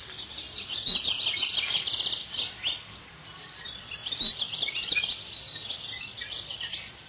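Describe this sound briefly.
Songbirds chirping and singing, a dense run of high-pitched calls with only brief pauses.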